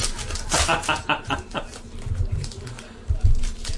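Foil trading-card pack being torn open and handled: crinkling foil with soft knocks against the table. About half a second in there is a short run of rapid pitched pulses.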